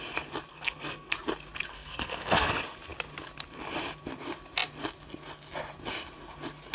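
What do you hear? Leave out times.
Close biting and chewing of a block of packed shaved ice: a dense, continuous run of crisp crunches and crackles.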